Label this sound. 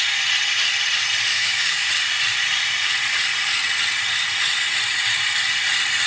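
steam locomotive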